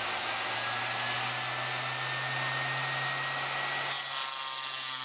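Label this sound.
router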